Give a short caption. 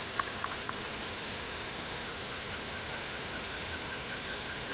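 A steady, high-pitched insect chorus, one unbroken tone throughout.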